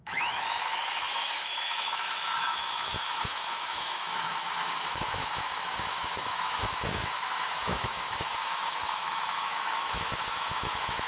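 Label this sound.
circular saw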